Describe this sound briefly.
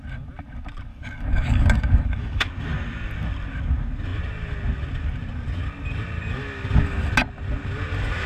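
Ski-Doo 600 RS two-stroke snowmobile engine running as the sled is ridden over grass.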